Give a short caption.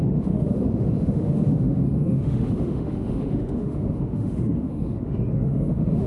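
Wind rushing over the microphone of a paraglider in flight: a steady, loud low rumble.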